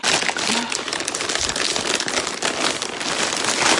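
Subscription mailer bag crinkling and rustling as it is handled and opened, with a louder crackle near the end.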